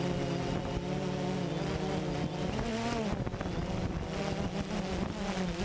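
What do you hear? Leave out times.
DJI Phantom 2 quadcopter's four electric motors and propellers, heard from the camera slung beneath it: a steady buzzing drone with a clear pitch.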